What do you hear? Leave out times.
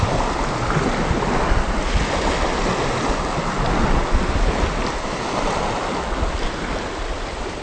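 Sea water washing and lapping at the shallow shoreline in uneven surges.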